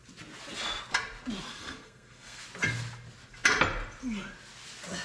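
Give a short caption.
Several sharp metal clanks and knocks as a transmission is wrestled into place under a truck, with short grunts or mumbles of effort in between.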